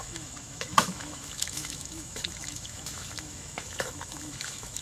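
Wooden spoon stirring a thick rice-and-shrimp paella in a cast iron Dutch oven, with scattered soft knocks and scrapes of the spoon against the pot. The sharpest knock comes about a second in.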